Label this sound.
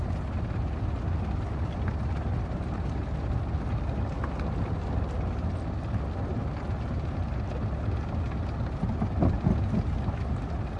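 stone crusher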